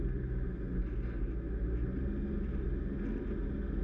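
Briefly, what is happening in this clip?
Four-wheel-drive vehicle driving along soft beach sand, its engine and tyres making a steady low drone.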